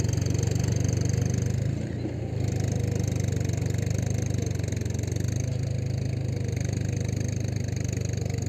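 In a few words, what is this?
tractor engine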